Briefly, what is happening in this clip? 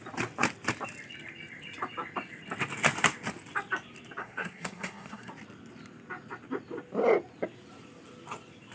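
Roosters in a yard: spells of wing flapping and sharp scuffling sounds.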